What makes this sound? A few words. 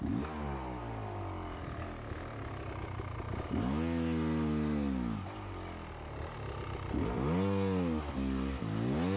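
dirt bike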